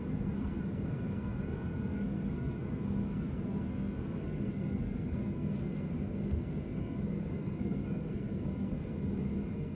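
Boeing 737-800 engines (CFM56-7B turbofans) running at idle thrust while the airliner taxis, heard from inside the cabin over the wing. It is a steady, even noise with a constant low hum and fainter, higher whining tones.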